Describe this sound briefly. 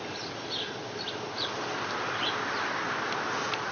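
Birds chirping.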